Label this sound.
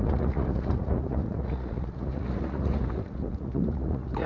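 wind noise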